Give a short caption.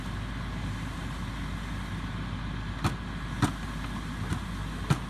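Steady engine rumble of fire apparatus running to supply the hose line.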